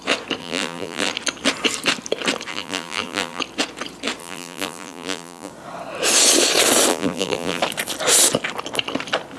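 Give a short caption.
Close-miked eating.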